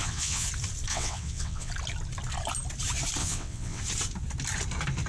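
Water splashing and dripping as a fish is lifted out of an ice-fishing hole, with scattered clicks of handling, over a steady low rumble.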